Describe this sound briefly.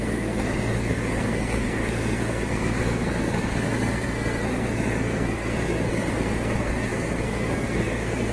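BMW R1200 RT's boxer-twin engine running steadily at motorway speed, a constant low drone under an even hiss of wind and tyres on a wet road.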